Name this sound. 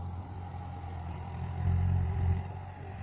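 cow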